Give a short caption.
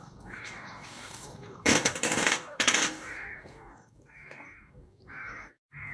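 Crows cawing over and over.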